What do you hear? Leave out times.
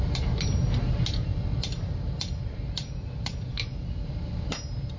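Hand hammers striking red-hot iron on a block anvil while forging blacksmith tongs.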